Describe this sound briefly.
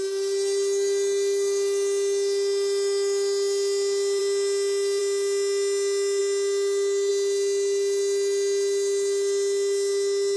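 STL-10 three-horn tornado siren winding up.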